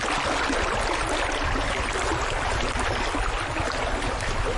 Sounds of rural area - river 2
| - Description - |
Water flowing down a small river